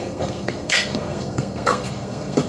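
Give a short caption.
Close-up eating sounds.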